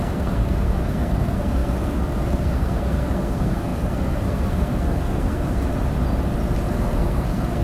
Lithuania, Kloviniai, at cell tower
buzzing of transformers and other (natural/unnatural) sounds
3 July, ~15:00